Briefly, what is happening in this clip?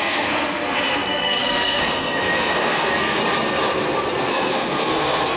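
Airbus A320neo airliner on final approach with its gear down.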